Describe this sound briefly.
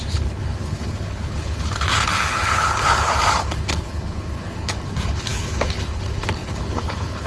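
Food frying in a pan on the stove, a steady faint sizzle under kitchen handling noises.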